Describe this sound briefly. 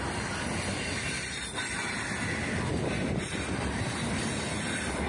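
Loaded freight container wagons rolling past at close range, the steady noise of steel wheels on the rails.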